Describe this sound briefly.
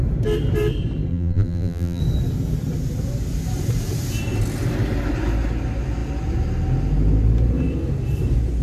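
Steady low drone of a moving car, heard from inside it, with several short vehicle-horn toots from the traffic around it.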